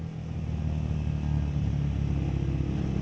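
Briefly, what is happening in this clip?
Classic racing motorcycle engine at full throttle, pulling up through the gears with four quick upshifts, each a brief break before the note climbs again.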